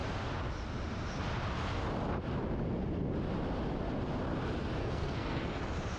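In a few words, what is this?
wind noise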